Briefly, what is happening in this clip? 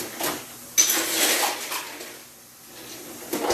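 Kitchen handling noises.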